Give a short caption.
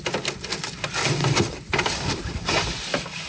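A long wooden pole dragged and rubbed through packed snow: irregular crunching and scraping crackles, with a few sharper knocks.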